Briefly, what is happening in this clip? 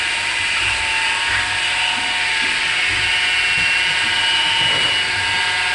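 Steady mechanical whine of a small motor, several held tones over a low rumble.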